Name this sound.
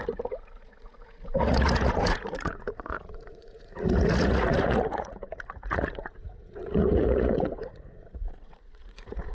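water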